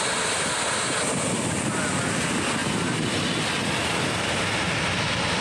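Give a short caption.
Airbus A330-202's twin GE CF6-80E1 turbofans at takeoff power: a steady, deep jet roar as the airliner rolls down the runway.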